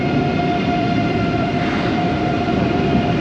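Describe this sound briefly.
ICE high-speed electric train pulling into the platform: a steady electric whine at several pitches over the rumble of its wheels.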